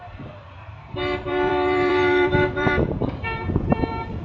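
Car horn honking: one long, steady honk of nearly two seconds starting about a second in, then a few shorter toots near the end.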